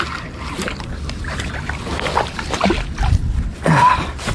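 A small sturgeon splashing at the surface and rustling through bankside weeds as it is reeled in on light tackle and hauled out onto the grass, with one sudden loud burst about four seconds in as it comes out of the water.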